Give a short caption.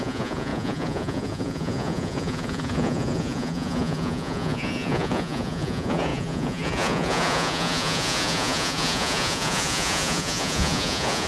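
Helicopter rotor and engine noise mixed with heavy wind on the microphone.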